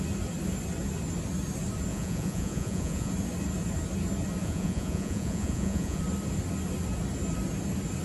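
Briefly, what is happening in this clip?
Loud, steady jet noise from airliners on the apron: a continuous drone with a strong low hum that does not change.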